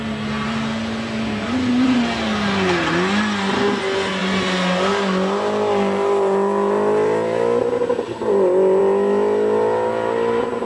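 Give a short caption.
Group A competition car engines at high revs climbing the hill. The pitch rises through each gear and drops at every upshift.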